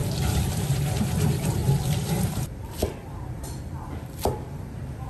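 Tap water running steadily over green onions being rinsed in a stainless steel sink. About halfway through the water gives way to three sharp knocks of a cleaver on a white plastic chopping board, the middle one the loudest.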